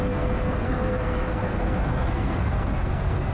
one minute for this corner: Ulica heroja Šlandra 10
Maribor, Slovenia, 22 August 2012, 22:52